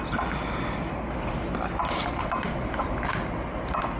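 Metal ice cream scoop scraping and clicking through hard-frozen homemade ice cream in a plastic bowl: several short, separate scrapes and light knocks. The ice cream is frozen hard, so the scoop works against resistance.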